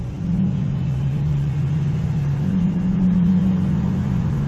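Car engine and road noise heard from inside the moving car: a steady low hum over tyre rumble, shifting in pitch about halfway through.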